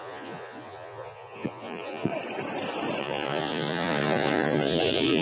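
Sea water sloshing and splashing around a small inflatable raft, growing louder from about halfway through as a wave washes against it. Two short knocks sound about two seconds in.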